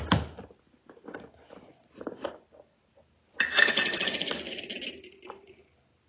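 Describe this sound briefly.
Small hard objects being handled: scattered clicks and taps.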